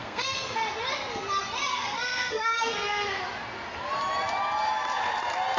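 Young children in a gymnasium crowd shouting and calling out with high, rising and falling voices, swelling about three and a half seconds in into a fuller cheer from the audience.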